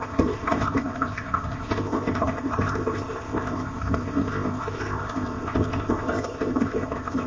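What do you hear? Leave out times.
Bath water draining steadily out of a bathtub.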